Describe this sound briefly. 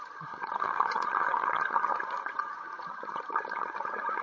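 Scuba regulator breathing underwater.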